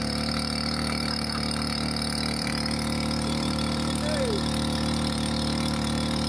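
Small petrol engine of a floating water pump running steadily at constant speed while it pumps water out through a long hose.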